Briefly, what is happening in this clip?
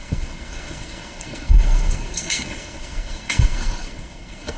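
Scattered light clicks and knocks of small objects being handled, over a faint steady hiss.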